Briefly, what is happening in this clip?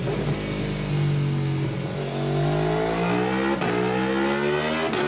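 Aprilia Tuono V4 1100's V4 engine on a rolling-road dyno, pulling a power run.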